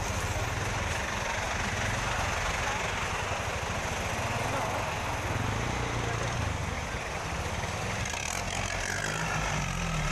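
City street traffic: vehicle engines running in a steady low rumble. A louder burst of noise comes about eight seconds in.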